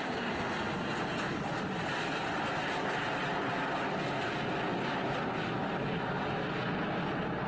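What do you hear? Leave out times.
Bombardier Global Express business jet's twin rear-mounted turbofans at climb power after takeoff: a loud jet noise with a whine that falls in pitch as the jet passes and climbs away.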